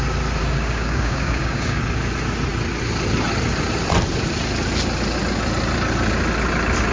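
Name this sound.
excavator engine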